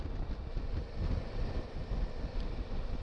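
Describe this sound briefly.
Motorcycle riding at road speed: wind buffeting the microphone in an uneven rumble, with the bike's engine running underneath.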